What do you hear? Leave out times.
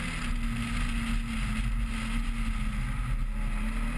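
2000 Toyota Celica GT's four-cylinder engine revving up and down as it is driven hard through an autocross course, heard from outside the car. Under it are a steady deep wind rumble on the microphone and the hiss of tyres on wet pavement.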